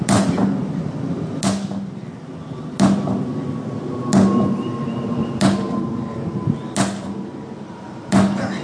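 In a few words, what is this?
sledgehammer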